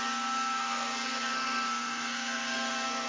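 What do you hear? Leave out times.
Walkera M120D01 flybarless micro RC helicopter hovering: a steady electric motor whine and rotor hum at an even pitch.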